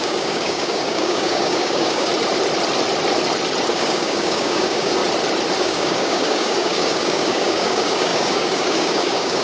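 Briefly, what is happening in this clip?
Steady rain falling on tree leaves and grass, an even hiss that holds without a break.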